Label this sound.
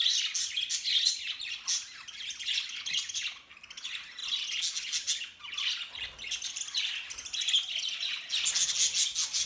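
budgerigar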